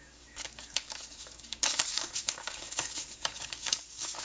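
Plastic bag of chia seeds crinkling and crackling as it is handled. The crackles are sparse at first and come thick and fast from about two seconds in.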